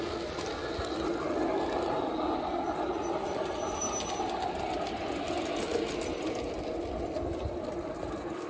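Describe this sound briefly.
Model Thomas the Tank Engine locomotive on a garden railway, its electric motor and gears whirring steadily as it runs along the track, the pitch drifting slowly up and down.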